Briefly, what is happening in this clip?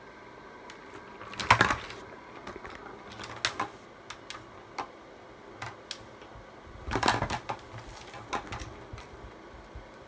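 Plastic balls clicking and clattering in a clear plastic circular track toy as cats bat at them with their paws, in irregular bursts of rattling.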